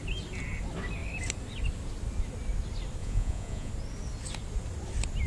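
Birds chirping in short, scattered calls and whistles over a low, steady outdoor rumble.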